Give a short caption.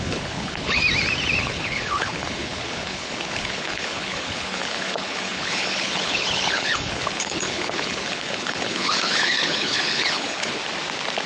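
Steady rain falling.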